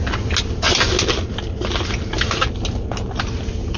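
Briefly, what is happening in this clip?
Plastic snack pouch crinkling as it is handled.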